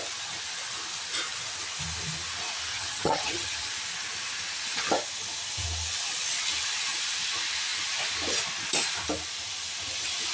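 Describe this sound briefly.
Chowmein noodles and vegetables sizzling in hot oil in a metal kadai as they are stir-fried, with a metal spatula clinking and scraping against the pan at irregular moments.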